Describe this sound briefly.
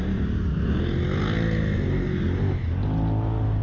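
Polaris RZR side-by-side's turbocharged engine running under load, its revs climbing and dropping again and again as it is driven through sand, with a rushing hiss that comes and goes.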